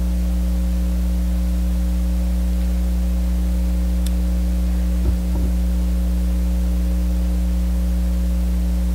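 Steady electrical mains hum at several fixed pitches, with one faint click about four seconds in and a soft knock a second later.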